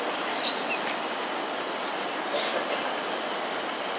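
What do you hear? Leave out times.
Outdoor ambience of insects holding a steady high drone, several tones at once, over a broad even hiss.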